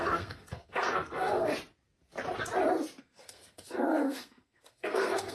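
Small long-haired terrier barking at a cat it has seen in the garden, in a string of about five bursts roughly a second and a half apart.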